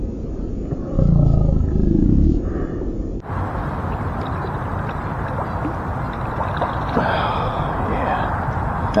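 A small crappie being reeled in on a light spinning rod. A low rumble of wind or handling on the microphone comes about a second in, then steady outdoor noise with faint splashing as the fish thrashes at the surface. A few sharp clicks come near the end.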